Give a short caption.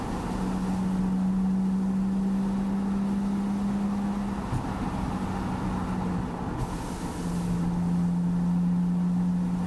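BMW N52B30A 3.0-litre inline-six engine running under throttle at roughly 3,000–4,200 rpm while driving.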